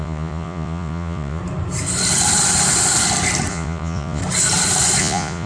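Crane Galaxy toilet flushing: a loud rush of water starting about one and a half seconds in, then a second, shorter rush about four and a half seconds in, over a steady low hum.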